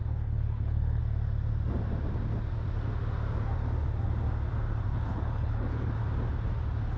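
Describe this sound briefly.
A vehicle's engine running steadily while under way.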